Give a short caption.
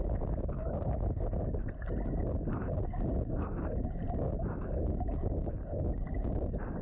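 Churning, rushing water heard close up, muffled and heavy in the low end, with many small knocks and clicks throughout.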